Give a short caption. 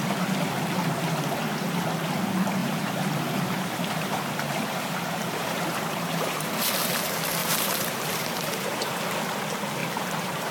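Shallow creek water flowing steadily.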